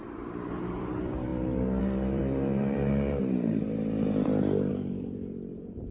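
A motor vehicle passing close by on the road: its engine note grows louder, drops in pitch as it goes past about three and a half seconds in, then fades away.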